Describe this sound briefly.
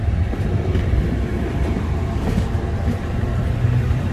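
Norfolk Southern freight train passing on the main line: a steady low rumble of rolling wheels and cars with scattered sharp clicks.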